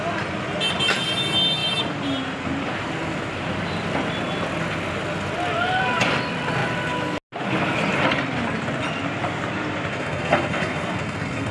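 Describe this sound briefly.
Backhoe loader's diesel engine running during demolition, mixed with the voices of a crowd, with two brief drop-outs in the sound.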